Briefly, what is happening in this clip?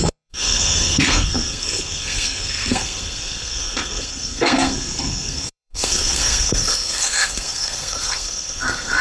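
Insects chirring steadily in the background, with rustling leaves and a few sharp clicks as eggplants are snipped from the plants with scissors.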